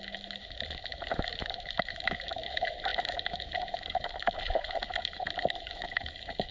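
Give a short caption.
Underwater sound picked up by a camera held just below the surface of the sea: a continuous crackle of small clicks, with a few low thumps.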